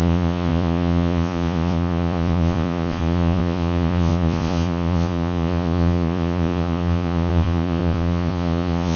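Steady low road and engine noise inside a moving car's cabin.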